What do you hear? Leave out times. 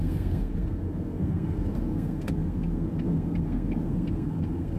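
Road noise of a moving car heard from inside the cabin.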